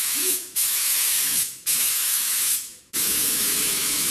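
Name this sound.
spray gun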